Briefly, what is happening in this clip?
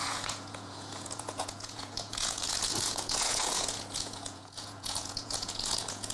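Foil wrapper of a Panini Prizm Premier League trading-card pack crinkling in the hands and being ripped open.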